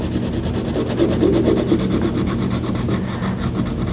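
Wax crayon colouring on paper: a faint, steady rubbing scratch.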